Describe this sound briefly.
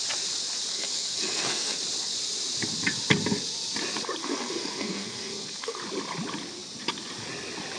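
Water splashing and sloshing around a truck inner-tube boat as it is paddled ashore.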